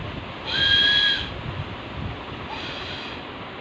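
Toy flute blown in two short, steady single notes, shrill and whistle-like: a loud one about a second in and a fainter one near the end.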